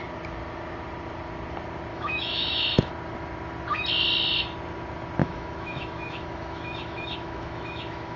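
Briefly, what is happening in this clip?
Recorded bird songs and calls from the built-in sound boxes of Wild Republic Audubon plush birds, pressed one after another.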